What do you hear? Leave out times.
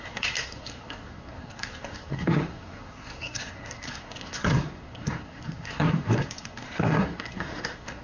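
Hammer blows breaking the plastic frame off a copper coil from a CRT TV on a metal-topped workbench.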